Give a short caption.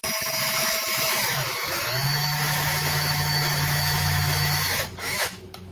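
Cordless drill running as its bit bores a pin hole through a metal A2 front sight block.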